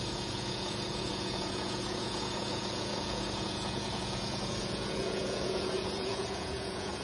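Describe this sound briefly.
Steady hum of an interlocking block press's motor-driven hydraulic power unit running at a constant pitch.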